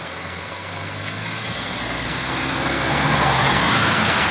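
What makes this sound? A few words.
truck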